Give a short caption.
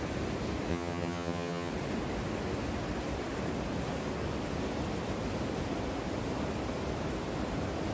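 Waterfall plunging into its rock pool: loud, steady rushing of water churning into whitewater.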